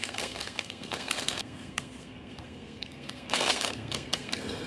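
Plastic packaging being crinkled and handled: a run of small crackles, then a louder rustle about three and a half seconds in, over a faint steady hum.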